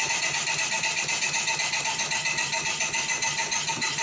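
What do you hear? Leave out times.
Deming water pump converted to a steam engine, turned over by a belt from an electric motor.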